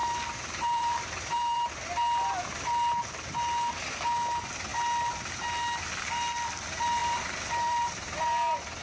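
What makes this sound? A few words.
reversing alarm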